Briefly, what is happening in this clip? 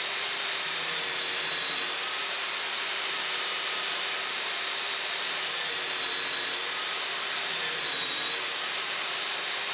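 Electric belt sander running with a steady whine and an abrasive hiss. Its pitch dips several times as a small piece of wood is pressed against the moving belt and the motor slows under the load.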